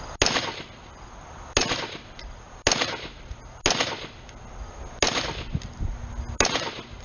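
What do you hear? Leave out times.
Springfield Saint Edge AR-15 semi-automatic rifle firing 5.56 ammunition.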